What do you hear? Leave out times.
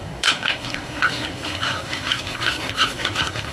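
Small Torx screwdriver turning out the screws that hold a solid-state drive in its bracket. It makes runs of fine rapid ticks and scrapes with scattered small clicks of metal and plastic.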